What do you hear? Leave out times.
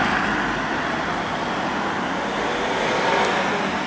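Street traffic passing: a steady noise of cars that swells and fades several times over a low rumble.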